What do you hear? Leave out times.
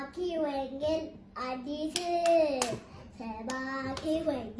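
A young child singing with a pitched, gliding voice, clapping her hands as she sings. The singing starts after a brief pause.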